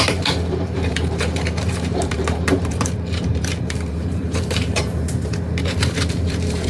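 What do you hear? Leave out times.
Knife scraping and prying at a baked salt crust, the hard crust crackling and pieces knocking against a metal baking tray.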